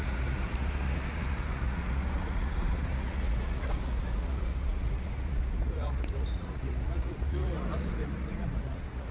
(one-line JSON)
{"title": "Dazhi St., Zhongshan Dist. - walking in the Street", "date": "2014-03-15 18:11:00", "description": "walking in the Street, Traffic Sound\nBinaural recordings", "latitude": "25.08", "longitude": "121.55", "timezone": "Asia/Taipei"}